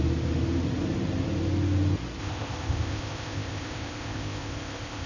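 A low steady hum that comes in at once and cuts off suddenly a little under two seconds in, leaving faint steady background noise.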